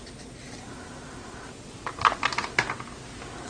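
Paper cutouts and ticket stubs being handled on a cutting mat: near quiet, then a short run of crisp clicks and rustles a little over one and a half seconds in.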